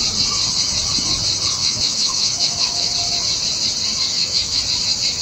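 Steady chorus of insects, a high, fast-pulsing buzz that runs on without a break.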